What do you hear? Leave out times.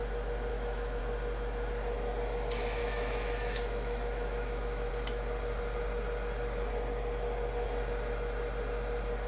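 Steady electrical hum with one constant mid-pitched tone over a low drone, from the bench equipment running during microscope soldering.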